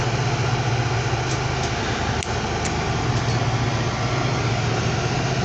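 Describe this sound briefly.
Steady low machine hum.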